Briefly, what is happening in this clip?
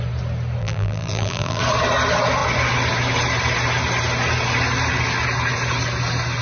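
Rheem Richmond toilet flushing from a push-button flush valve: water rushing and swirling in the bowl, running on steadily for the whole stretch, with a steady low hum underneath.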